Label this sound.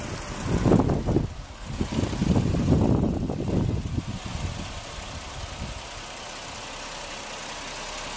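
car engine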